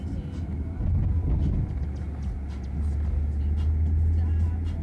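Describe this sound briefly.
Maserati sedan driving, heard from inside the cabin: a low engine and road rumble that swells and eases with the throttle.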